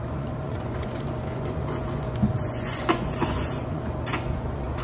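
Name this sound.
rustling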